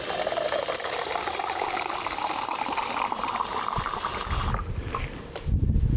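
Soda syphon dispensing carbonated water under CO2 pressure into a glass: a steady hissing spray that rises in pitch as the glass fills, stopping about four and a half seconds in.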